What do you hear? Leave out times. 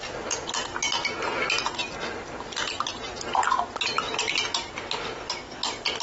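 A spoon clinking lightly and irregularly against a ceramic mug, dissolving honey in hot water by stirring; the clicks are faint.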